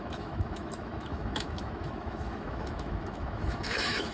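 A person sucks the meat out of a cooked snail's shell, a short hissing slurp about four seconds in, over a steady low background rumble. A couple of light clicks come earlier.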